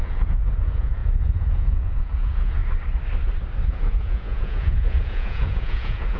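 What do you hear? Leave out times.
Steam train running past.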